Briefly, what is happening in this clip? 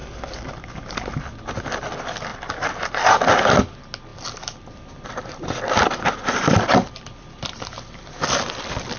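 Plastic wrapping on a box and packs of Donruss football trading cards being torn open and crinkled in irregular bursts, with the cards handled in between.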